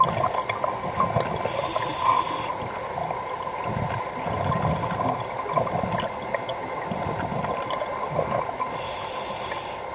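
Scuba diver's regulator breathing underwater: two short hissing inhalations about seven seconds apart, with the low, irregular bubbling of exhaled air between them, over a faint steady tone.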